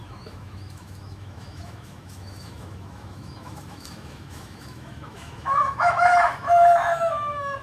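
A rooster crows once, about five seconds in, one call of roughly two seconds that ends falling in pitch. Faint high chirps of small birds come before it.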